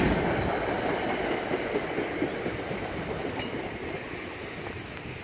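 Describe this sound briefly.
Locomotive-hauled commuter train approaching, passing close by and fading away: a steady low hum as the locomotive nears.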